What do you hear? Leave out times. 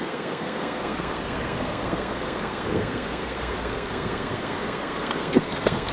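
Steady hiss of rain falling on a small river, with a few sharp ticks scattered through it.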